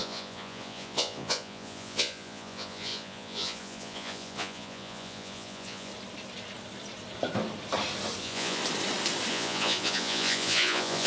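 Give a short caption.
Metal spatula scraping and clanking against a large wok as fried rice is stir-fried over a steady sizzle.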